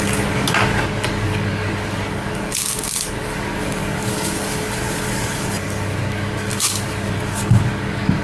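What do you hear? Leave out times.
Ingredients being handled and spooned into a plastic blender cup: scattered taps, clinks and rustles over a steady low hum.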